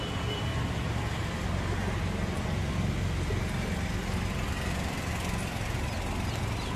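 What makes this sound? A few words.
parakeet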